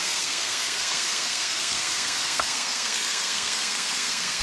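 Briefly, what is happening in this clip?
Waterfall rushing: a steady, even hiss of falling water.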